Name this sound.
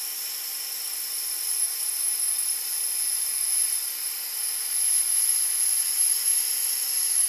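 hiss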